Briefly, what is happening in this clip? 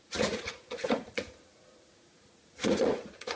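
Cat playing inside a cardboard carton: irregular bursts of scratching, rustling and knocking against the cardboard as the box shifts on a tile floor.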